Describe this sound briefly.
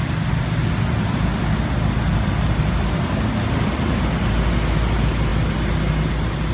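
Steady low rumble of a motor vehicle engine running nearby, with a few faint short clicks over it.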